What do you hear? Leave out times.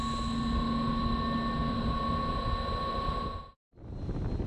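Wind tunnel airflow rushing steadily past a race car, with several steady whining tones over the rush.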